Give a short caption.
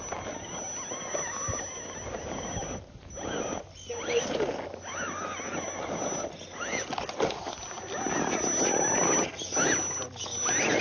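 Electric motor and gear drivetrain of an Axial Jeep Wrangler Unlimited Rubicon R/C crawler whining in repeated bursts as it crawls over loose rock, the pitch rising and falling with the throttle.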